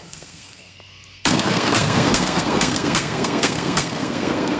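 A volley of shotgun fire: rapid sharp cracks over a loud rushing noise that starts suddenly about one and a half seconds in.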